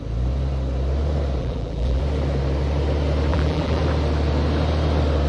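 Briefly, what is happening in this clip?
An off-road SUV's engine running at low speed as it crawls up a dirt trail toward the microphone, with a steady low hum.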